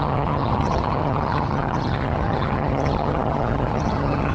Berlin: Vermessungspunkt Friedel- / Pflügerstraße - Klangvermessung Kreuzkölln ::: 28.04.2011 ::: 09:45